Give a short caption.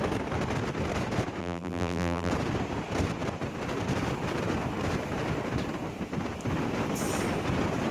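Locomotive horn on an Indian Railways express sounding in blasts.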